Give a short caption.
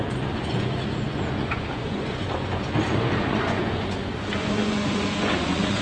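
Diesel engine of a working excavator running steadily at a constant low hum, with repeated metallic clanks and knocks from the machine.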